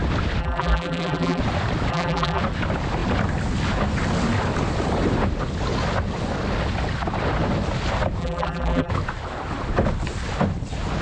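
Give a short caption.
Wind buffeting the microphone over the steady rush of water along an RS600 dinghy's hull as it sails fast through chop.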